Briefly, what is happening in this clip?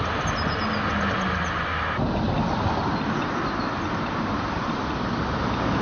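Steady outdoor road-traffic noise from passing vehicles, with a few short high chirps.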